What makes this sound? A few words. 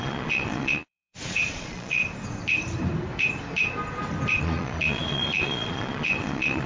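ambience loop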